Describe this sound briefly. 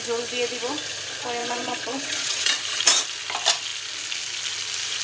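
Hilsa fish and young gourd curry sizzling in an aluminium pot, with a few sharp metal clinks. The sizzle grows a little louder.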